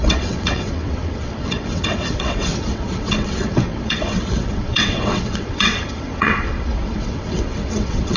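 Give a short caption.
A table knife sawing through a grilled steak while a fork holds it, the metal rubbing and scraping on a glazed ceramic plate, with several sharp clinks of cutlery striking the plate.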